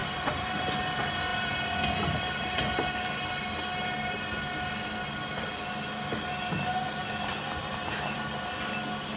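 South Shore Line electric multiple-unit passenger cars giving off a steady electrical hum and whine of several held tones, with scattered metallic clicks.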